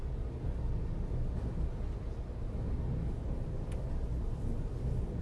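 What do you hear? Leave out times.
Running noise heard inside a moving passenger train carriage: a steady low rumble of the wheels on the track.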